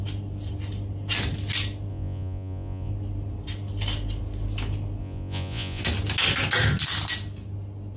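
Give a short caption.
Metal hand tools being handled while working on refrigeration wiring: scattered metallic clicks and clatters.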